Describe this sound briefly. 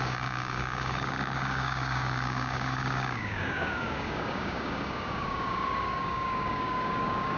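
Dancing Wings Spanner FPV plane's motor and propeller, heard through the onboard camera with steady wind rush.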